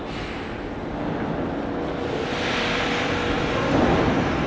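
New York City subway train starting to pull out of the station, its running noise growing louder about two seconds in.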